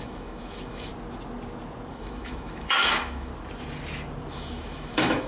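Two sharp clanks of metal parts being handled on a workbench, a little over two seconds apart, the first louder.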